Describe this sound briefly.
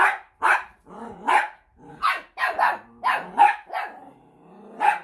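Small dogs barking at a lizard in quick runs of sharp barks, with low, drawn-out growling between the runs.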